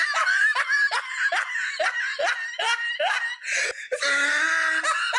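A small child laughing: a run of quick, high-pitched 'ha' pulses, about three a second, each dropping in pitch, with a longer, fuller laugh about three and a half seconds in.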